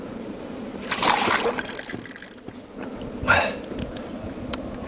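Water splashing in a few broken bursts as a tiring hooked catfish swirls at the surface beside the boat, followed by a few light clicks from the spinning reel.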